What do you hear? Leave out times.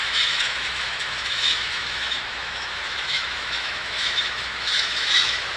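Freight cars (tank cars, covered hoppers and boxcars) of a Norfolk Southern train rolling past: a steady rush of steel wheels on rail with scattered clicks over the rail joints. Brief high wheel squeals come through.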